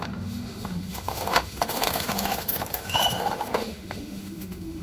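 Plastic toy garbage truck being handled: scattered light plastic clicks and knocks, with a short high squeak a little after three seconds in.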